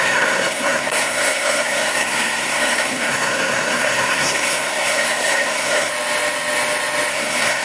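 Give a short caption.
Proxxon FF 230 micro mill spindle running steadily while a 3 mm twist drill cuts holes in a steel die blank: a steady motor whine.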